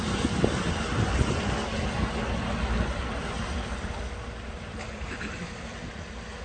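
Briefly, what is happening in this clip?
Motor yacht's engines running as it cruises close past.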